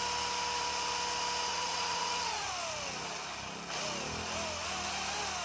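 Remington electric chainsaw's motor whining at full speed, then winding down with falling pitch about two and a half seconds in, and revved again in short uneven bursts from about three and a half seconds in. Under it the Ryobi RYi2200 inverter generator's engine runs steadily, powering the saw.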